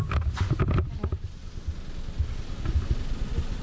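Handling noise on the camera's microphone as the camera is moved: a steady low rumble, with a cluster of rustles and knocks from about half a second to one and a half seconds in.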